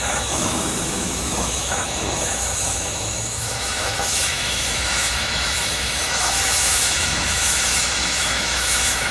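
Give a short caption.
Oxygen–MagnaGas cutting torch hissing steadily as its flame and cutting oxygen burn through a rusted steel exhaust pipe.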